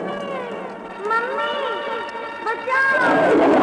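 Children's frightened cries and wails as they run from the giant, a wordless radio-drama effect. A louder, noisier surge comes in about three seconds in.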